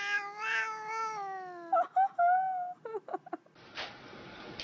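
Domestic cat giving one long, drawn-out meow that sags in pitch at the end, then a shorter, higher meow and a few quick chirps. A steady rushing noise takes over about three and a half seconds in.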